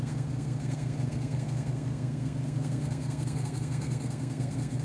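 Steady low hum and rumble of a washer and dryer running in the background, with faint scratching of a coloured pencil shading back and forth on drawing paper.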